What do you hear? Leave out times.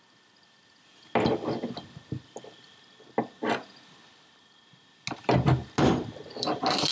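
Screwdriver prying and pushing a small steel C-clip into its groove inside a Holset HX40 turbo bearing housing: scattered metal clicks and knocks.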